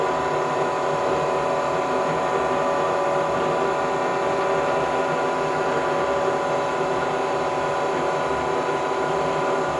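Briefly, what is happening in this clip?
Vertical milling machine's spindle head running at a steady speed: an even mechanical whine made up of several steady tones.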